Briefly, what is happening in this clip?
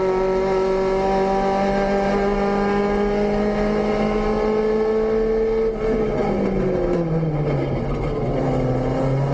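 VW Rabbit GTI race car's four-cylinder engine at racing speed, heard from inside the stripped cabin.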